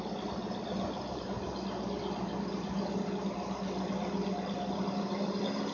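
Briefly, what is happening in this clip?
Yellow rail-car mover's diesel engine running steadily with a low hum as the machine creeps out along the track under load, pulling a locomotive behind it.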